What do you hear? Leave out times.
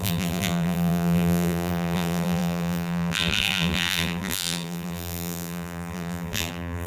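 Sharp metallic clicks from a Colt Series 70 Mk IV .45 automatic pistol as its parts are handled and worked during reassembly.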